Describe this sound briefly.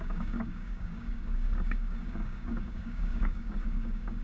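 Steady rush of water along a Stiletto 27 catamaran's hull under sail at about 11 knots, heard close to the water, with a few faint clicks.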